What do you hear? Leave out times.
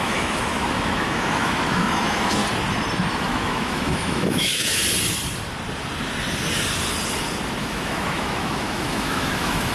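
Steady city road traffic noise.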